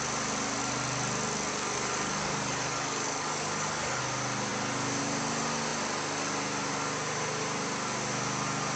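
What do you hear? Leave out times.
Phoenix twin-head engine-driven floor burnisher running steadily as it is pushed across vinyl tile: a small-engine hum with a steady high whine on top.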